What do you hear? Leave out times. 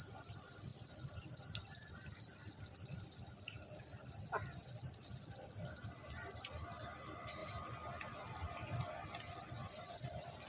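Insect chorus.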